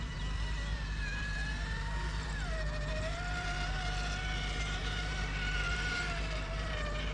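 Whine of an RC scale crawler's electric motor and gearbox, changing pitch with the throttle. It drops sharply about two and a half seconds in, then sinks slowly. A steady low hum runs underneath.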